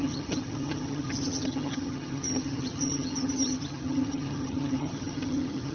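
Small birds giving thin, high-pitched chirps, with a quick run of three short very high calls about four and a half seconds in, over a steady low hum.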